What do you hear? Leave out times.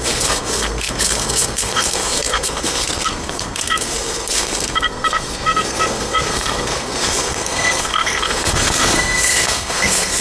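Metal detector signal tones.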